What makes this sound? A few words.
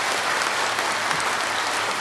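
applause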